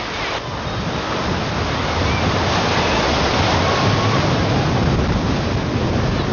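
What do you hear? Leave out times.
Ocean surf breaking and washing over shallow sand: a steady rush of waves.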